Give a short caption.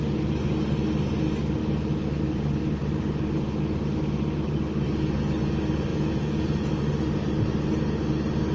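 Steady low drone of an idling vehicle engine.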